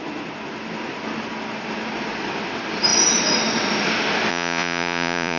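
Delhi Metro train arriving at the platform: the rush of its wheels and running gear grows steadily louder as it approaches, then jumps louder about two and a half seconds in as the cars sweep past close by. High squealing tones from the wheels come in at that point and again near the end.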